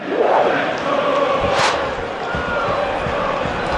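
Football stadium crowd noise fading in, with a sharp knock a little under two seconds in.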